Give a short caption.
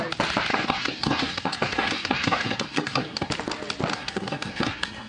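Paintball markers firing long, rapid strings of shots.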